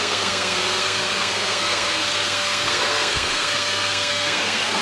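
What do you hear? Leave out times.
Maytag Satellite vacuum cleaner running steadily while vacuuming: a constant whine with a steady hum, its tone shifting slightly as the tool is worked, and a few light knocks.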